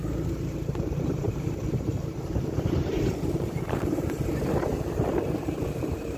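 Motorcycle running along a road, its engine hum mixed with a steady rush of wind over the microphone.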